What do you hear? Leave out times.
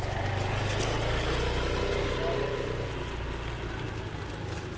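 Street ambience in a narrow lane: small motorcycle engines running.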